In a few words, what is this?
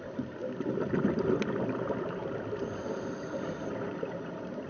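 scuba regulator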